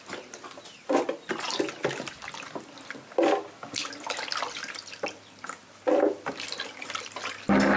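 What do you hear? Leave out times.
Chopped onion, garlic and ginger being handled into a plastic blender jar, with a few knocks and splashes.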